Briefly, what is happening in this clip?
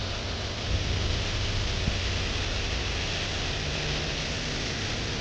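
Waterfall cascading down a rock wall, a steady rush of falling water.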